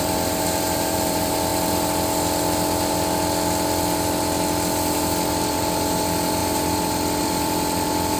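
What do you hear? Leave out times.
Truck-mounted crane's engine running steadily at idle, a constant hum with a fast low pulse.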